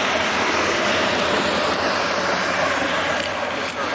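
A vehicle passing on the highway: a steady rushing whoosh of tyres and wind that swells and then eases near the end.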